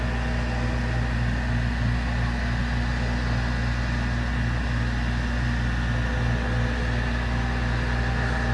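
A steady low mechanical hum with a faint high tone above it.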